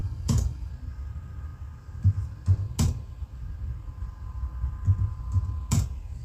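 Computer keyboard keys tapped now and then: three sharp clicks about two and a half seconds apart, with a few softer ones between, over a faint low hum.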